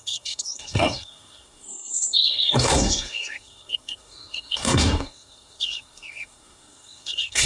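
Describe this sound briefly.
Sharp knocks of miniature clay bricks and toy pieces set down by hand, about eight of them spread through, with small birds chirping in between.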